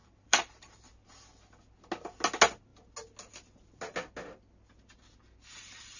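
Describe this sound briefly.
Thin plastic sushi packaging handled and opened: an irregular run of sharp crackles and clicks.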